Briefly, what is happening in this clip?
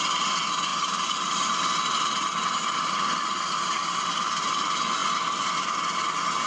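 Model train running steadily: a pair of OO-gauge class 20 diesel locomotives hauling Accurascale HAA merry-go-round hopper wagons, a continuous hum of locomotive sound and wheels on the track.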